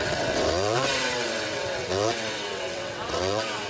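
Two-stroke Jawa-Yezdi motorcycle engine revved in three short blips; its pitch rises sharply with each blip and sinks slowly back between them.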